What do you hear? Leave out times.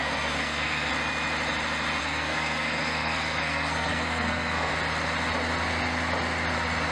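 Western Star 6900 off-road dump truck's diesel engine running loud and steady while the telescopic hoist cylinder raises the 40-ton dump body.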